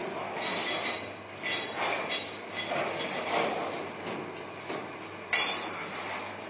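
Motorised ceiling projector trolley rolling along its overhead rail: an uneven mechanical running and rattling, with one sharp clack near the end.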